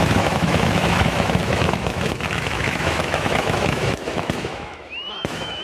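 Firecrackers going off in a dense, rapid barrage of cracks, one on top of the next, thinning out to a few scattered bangs about four seconds in.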